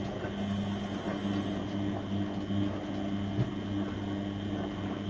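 Beko WM74155LS washing machine tumbling a wash load, its brushed motor turning the drum with a steady hum and a faint high whine while the laundry churns through soapy water.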